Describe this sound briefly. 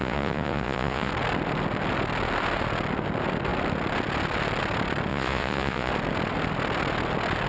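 Steady rush of wind and propeller noise from a Multiplex FunCub RC plane in cruising flight, its electric motor running, heard through the microphone of a camera mounted on the plane's canopy.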